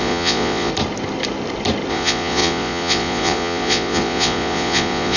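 Small toggle switch flicked back and forth by hand, giving sharp clicks two to three times a second, unevenly spaced. Each flip single-steps the Z80 CPU's clock by one cycle.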